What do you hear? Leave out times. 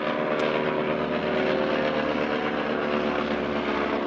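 Sopwith Triplane's Clerget 9B rotary engine running as the biplane-era fighter flies past.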